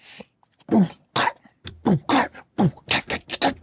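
A man beatboxing a drum beat with his mouth: a quick, rhythmic run of vocal kick and snare sounds starting about a second in.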